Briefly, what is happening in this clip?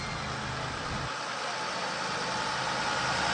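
Mercedes-Benz Sprinter ambulance van's engine running as it drives slowly closer, growing steadily louder, with no siren.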